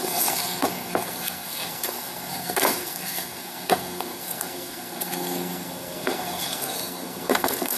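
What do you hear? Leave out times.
Windmere WDF 1200 12-inch oscillating table fan running with a faint steady hum, broken by irregular sharp plastic clicks and knocks as the fan is handled and turned on the wooden table.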